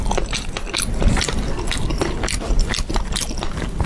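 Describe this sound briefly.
Close-miked chewing of salmon sushi topped with fish roe: a dense, steady run of wet mouth clicks and smacks.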